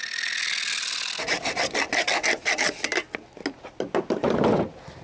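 Hacksaw cutting through a white plastic pipe: a steady rasp for about the first second and a half, then quick back-and-forth strokes that stop near the end as the cut finishes.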